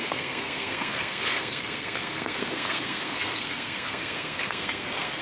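Steady outdoor background hiss with a few scattered light taps, the sharpest about halfway through.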